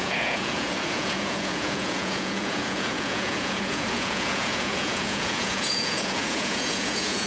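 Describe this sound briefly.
Union Pacific freight train rolling past, a steady loud rumble of wheels on rail.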